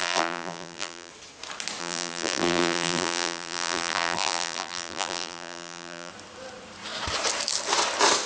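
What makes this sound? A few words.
drill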